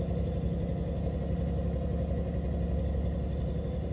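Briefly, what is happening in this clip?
A fishing boat's engine running steadily, giving an even, low drone that doesn't change.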